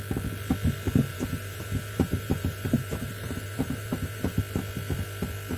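Fingers pressing and working a patch of M-seal epoxy putty onto the plastic inner wall of an old fridge, giving soft irregular thumps a few times a second over a steady low hum.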